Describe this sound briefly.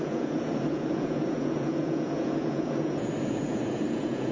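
Steady aircraft engine drone and rushing airflow heard from inside the cabin of an aircraft in flight.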